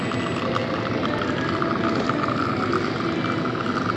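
Espresso machine pump running during an extraction, a steady hum with the hiss of coffee running from the portafilter spouts into the cup.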